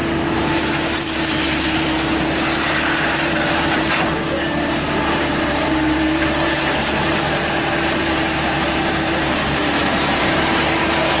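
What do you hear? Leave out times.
Heavy diesel machinery running steadily with a constant low engine hum.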